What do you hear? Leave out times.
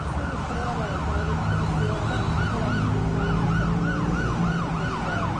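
Emergency-vehicle siren in a fast yelp.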